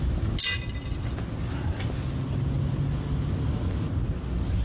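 One sharp clink about half a second in and a fainter click about two seconds in, as things are handled, over a steady low rumble.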